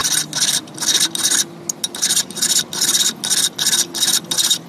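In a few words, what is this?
file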